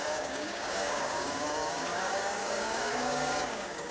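City bus heard from inside near the front while driving in traffic: its engine and drivetrain running, with pitches that rise and fall as it speeds up and slows, over a steady rush of road noise.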